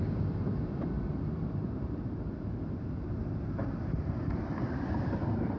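Steady street-traffic rumble with wind buffeting the microphone; a car drives past close by midway, and there is a short sharp knock just after the start.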